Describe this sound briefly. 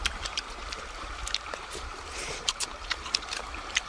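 Stream water running steadily, with frequent small clicks and smacks of people eating fish by hand.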